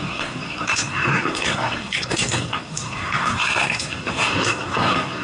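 Eating sounds: chewing and biting, with scattered short clicks of chopsticks against ceramic bowls.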